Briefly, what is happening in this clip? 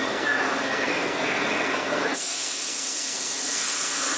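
Bombardier R62A subway train standing at the platform, its onboard equipment running with a steady hum and a thin high whine.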